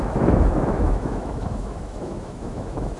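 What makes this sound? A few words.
thunderstorm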